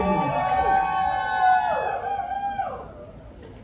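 A single voice singing a few held notes that slide downward, dying away about three seconds in, then a quiet hall background.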